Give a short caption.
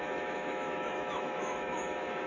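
Steady electrical hum made of many fixed tones, unchanging in level.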